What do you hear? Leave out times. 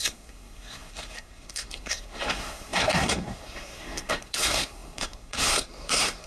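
Hand-filing of a small steel sheet-metal piece: about a dozen short, uneven strokes of a file across a freshly cut metal edge.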